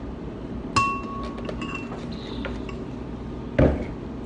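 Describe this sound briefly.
Metal fork clinking against a ceramic bowl.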